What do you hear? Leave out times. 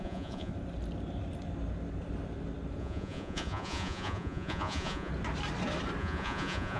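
Almond milk being poured into a large aluminium pot of boiling water.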